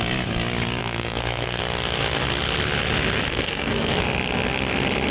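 Several racing quad bike (ATV) engines running hard together as the pack accelerates through a corner, their overlapping engine notes rising and falling in pitch.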